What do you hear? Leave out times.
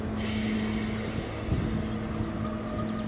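Northern Class 142 Pacer two-car diesel railbus approaching the platform, its underfloor diesel engine giving a steady drone.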